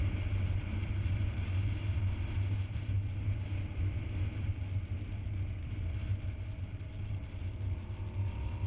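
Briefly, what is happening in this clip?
Riding on a motorcycle.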